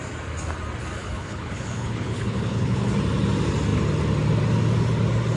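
A heavy truck driving along the road, its low engine rumble growing louder over a few seconds and easing slightly near the end. A brief sharp tick just after the start.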